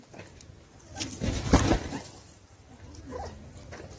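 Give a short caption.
Natal spurfowl feeding at seed: many faint small clicks and taps of pecking and scratching.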